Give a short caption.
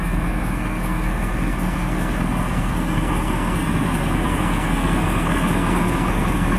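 Diesel locomotive V160 002 'Lollo' (diesel-hydraulic) pulling away under power, its engine running loud and steady.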